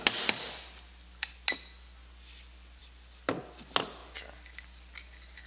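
Last two light hammer taps on a brass rod, driving the needle's screw out of a Zenith-Stromberg CD-175 carburetor piston, stopping about half a second in. Then come a few separate metal clicks, and a little later two louder knocks with a short ring as the aluminium piston and rod are handled.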